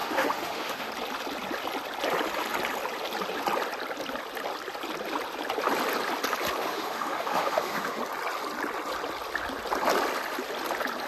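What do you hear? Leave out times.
Irrigation water rushing and gurgling steadily through an opened earthen check into a flooded field bay, with scattered short splashes and scrapes of a shovel digging mud in the water.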